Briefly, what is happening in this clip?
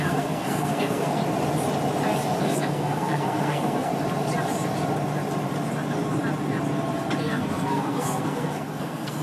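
Dubai Metro train running between stations, heard inside the car: a steady rumble and hum with a faint held tone, under murmured passenger voices.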